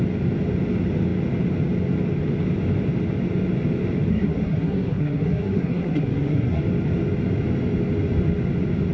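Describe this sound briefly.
Boeing 737-800 cabin noise while taxiing: the steady hum and whine of its CFM56-7B turbofan engines at low taxi power, heard through the cabin wall near the wing.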